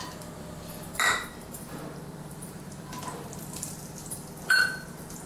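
Metal kitchen utensil clinking against cookware four times, each clink ringing briefly, the second and fourth the loudest, over a faint steady low hum, as cashews and raisins go into ghee in a frying pan.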